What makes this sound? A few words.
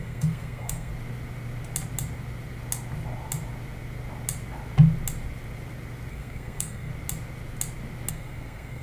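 computer mouse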